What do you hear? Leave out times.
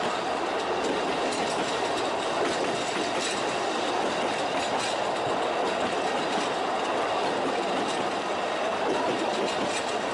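Narrow-gauge steam train running, heard from a carriage window: a steady rattle of wheels on rail joints.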